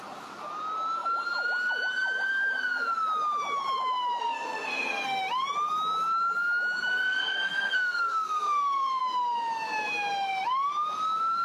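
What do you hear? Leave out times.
Police siren wailing in a slow cycle: each sweep rises quickly.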